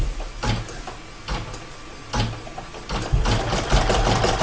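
Computerised embroidery machine stitching a satin-stitch border. Spaced knocks at first, then a little over three seconds in it settles into a rapid, even run of stitches over a steady motor hum.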